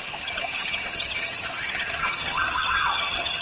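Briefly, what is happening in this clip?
Rainforest field recording: a brook trickling steadily, with a high-pitched chorus of birds calling in the background.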